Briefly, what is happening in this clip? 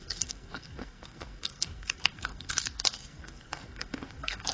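Close-miked eating: crunchy bites and chewing of fried chicken, and slurping of spicy instant noodles, with irregular crunches and mouth smacks.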